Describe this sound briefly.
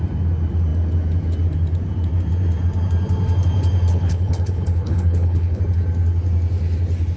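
Several EVWR diesel-electric locomotives pulling a grain train past at close range, their engines giving a loud, steady low drone.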